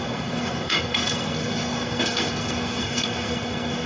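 A metal tray handled against a microscope stage: one sharp clink about a second in, then a few faint knocks, over a steady low hum.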